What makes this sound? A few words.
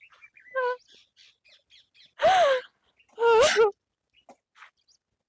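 woman crying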